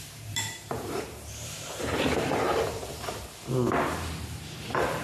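A metal spoon clinks against ceramic dishes, with one bright ringing clink under half a second in, followed by softer clatter of the spoon and plate and two sharp knocks near the end as food is handled.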